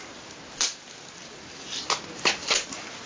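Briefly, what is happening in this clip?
Tissue-paper packing crinkling in a plastic deli cup as it is handled.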